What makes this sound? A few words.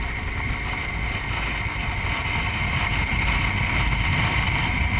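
motorcycle engine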